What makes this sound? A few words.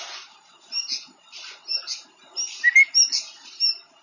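bird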